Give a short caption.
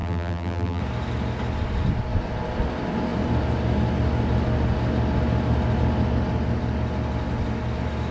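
Steady low machine hum of room ventilation equipment, with a few faint handling noises from tubing being worked through fabric.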